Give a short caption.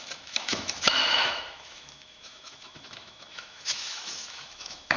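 Laminate floor planks being handled and fitted together while a row is laid.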